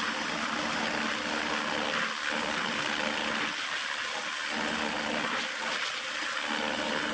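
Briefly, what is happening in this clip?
MBB Bo 105 helicopter running on the ground with its main rotor turning: a steady engine and rotor noise with a constant hum and a thin high-pitched turbine whine.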